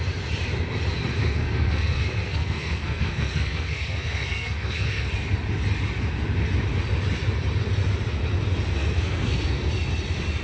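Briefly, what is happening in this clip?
Freight train of loaded stone hopper cars rolling past: a steady rumble of steel wheels on rail with clicking and squealing.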